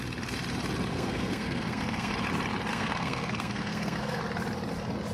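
Single-engine propeller aircraft with a ring-shaped wing flying low and climbing away, its engine and propeller running steadily.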